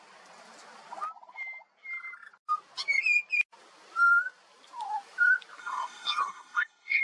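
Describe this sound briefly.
Juvenile pied butcherbird singing: a varied run of short, clear whistled notes and sliding glides.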